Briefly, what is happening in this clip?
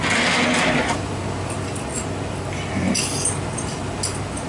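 Recoil spring and guide rod of an HK USP pistol being fitted by hand: small steel parts clinking and clicking.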